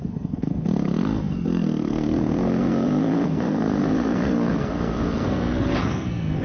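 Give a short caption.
Yamaha dirt bike's engine being ridden hard, revving up and falling back repeatedly, with brief drops in throttle several times along the way.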